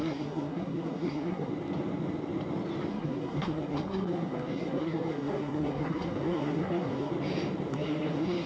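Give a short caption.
Class 357 Electrostar electric train running along the line, heard from inside the carriage: a steady low rumble of wheels on rails.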